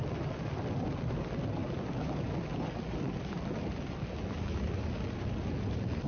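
Long low rumble of thunder rolling overhead.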